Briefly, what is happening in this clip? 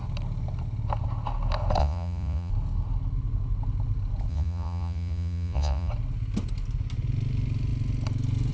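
Soviet two-stroke motorcycle engine running steadily as the bike rides along.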